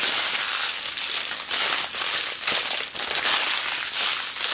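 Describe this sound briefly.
Crinkly wrapper of a Kinder Gran Sorpresa Mini chocolate egg being handled and torn open: a continuous crackling rustle with many small crackles.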